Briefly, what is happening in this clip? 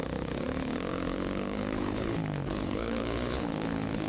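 KTM 450 SMR supermoto's single-cylinder four-stroke engine, heard loud from the rider's helmet. It is revving hard and rising and falling in pitch again and again as the rider accelerates, shifts and shuts off for corners.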